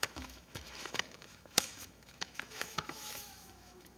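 A sheet of paper being handled and refolded by hand, crinkling and creasing in a scatter of sharp crackles and taps, the loudest a little under two seconds in.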